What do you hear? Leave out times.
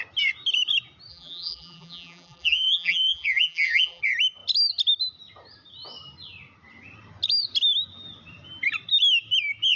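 Oriental magpie-robin singing loud, rapid phrases of varied whistles and chirps.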